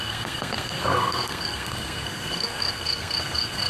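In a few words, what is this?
insect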